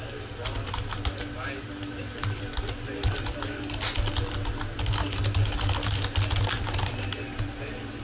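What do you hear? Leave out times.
Typing on a computer keyboard.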